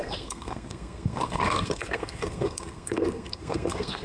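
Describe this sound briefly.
Close-miked eating of spicy beef bone marrow: wet chewing and lip smacking with many small clicks.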